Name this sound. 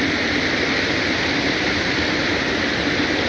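flowing water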